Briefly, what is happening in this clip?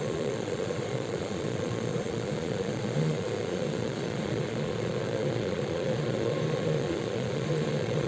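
Automatic gantry car wash heard from inside the car.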